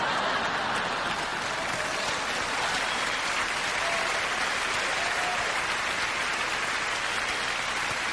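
A large audience applauding, breaking into clapping all at once and keeping up a steady, dense applause for about ten seconds.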